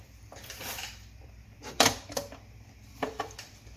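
Screwdriver working a terminal screw inside a metal electrical box: a sharp metallic click about two seconds in, then a few lighter clicks and taps as the screw is tightened.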